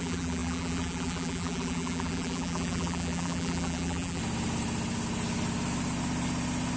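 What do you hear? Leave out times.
A small river boat's engine running steadily, heard from on board, with a constant low drone.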